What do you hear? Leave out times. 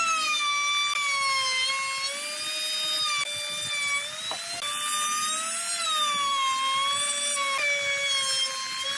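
Handheld trim router running at high speed and cutting along the edge of an end-grain wooden tabletop. Its whine dips and recovers again and again as the bit takes the cut.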